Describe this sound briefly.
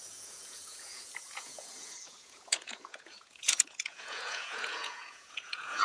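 Fishing reel being cranked to retrieve a jig lure.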